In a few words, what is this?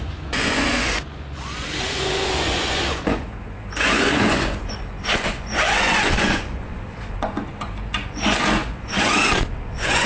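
cordless drill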